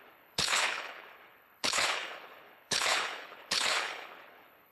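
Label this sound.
rifle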